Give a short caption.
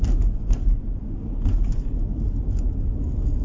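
Road and engine noise of a moving car heard from inside the cabin: a steady low rumble, with frequent small clicks and rattles.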